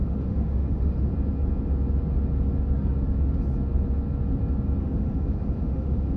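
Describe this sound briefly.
Airbus A319 jet engines heard from inside the cabin at takeoff power through the takeoff and initial climb: a steady low rumble with steady engine tones on top, slowly easing in loudness.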